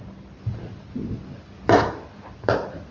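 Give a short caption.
A flat perforated steel masher pressing boiled potatoes in a bowl.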